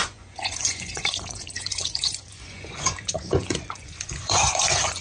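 Water poured into a steel bowl of raw chicken strips, then a hand mixing the chicken through the liquid with wet splashing, loudest near the end.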